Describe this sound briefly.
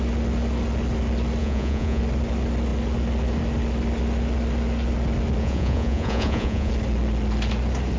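Diesel engine of a crawler excavator running steadily with a deep hum.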